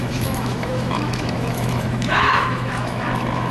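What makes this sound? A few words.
voices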